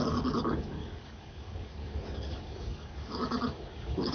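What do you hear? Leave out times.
Nigerian Dwarf goat bleating quietly in four short calls.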